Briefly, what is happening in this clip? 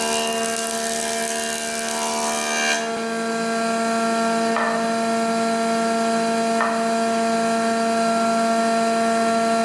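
Combination jointer-planer running with a steady motor hum, its cutterhead hissing as a wooden board is fed across it in three passes.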